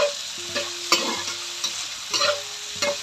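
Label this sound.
frying food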